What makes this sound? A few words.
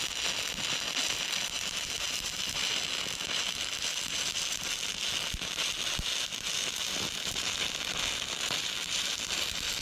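welding arc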